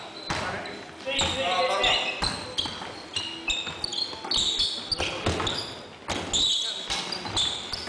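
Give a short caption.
Basketballs bouncing on a wooden gym floor: many irregular thuds throughout, with the sharp ring of an indoor hall, mixed with players' shouts and calls.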